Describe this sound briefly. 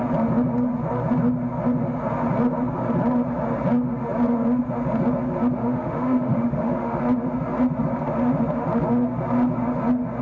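Engine-driven high-pressure drain jetter running steadily under load as it blasts water through a blocked sewer line, with a strong steady hum.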